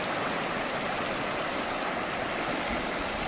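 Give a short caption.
Fast-flowing river running over rapids and stones: a steady, unbroken rush of water.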